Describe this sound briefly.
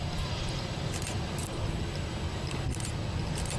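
Boeing 737-300's CFM56 jet engines running as the airliner rolls along the taxiway: a steady low rumble.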